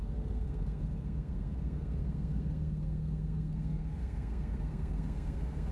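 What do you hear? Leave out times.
A car being driven: a steady low engine and road hum.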